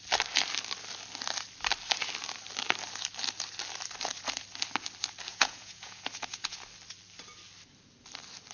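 Spatula folding a thick batter of grated zucchini, flour and whipped egg whites in a glass bowl: an irregular run of wet scraping strokes and small clicks, dying away about seven and a half seconds in.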